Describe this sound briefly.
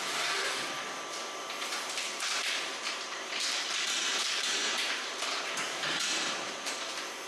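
Plastic film being pulled off the roll of a countertop film-wrapping machine and worked around a tray.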